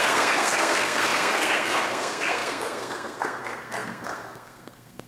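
Congregation applauding, the clapping dying away over about five seconds.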